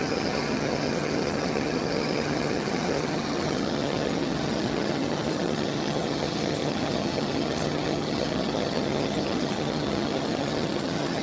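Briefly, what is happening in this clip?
Car driving through a flooded street in a downpour, heard from inside the cabin: a loud, steady rush of water spray and rain mixed with the car's running noise.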